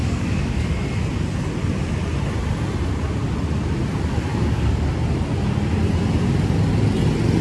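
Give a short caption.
Street traffic passing continuously, a steady low rumble of vehicle engines and tyres.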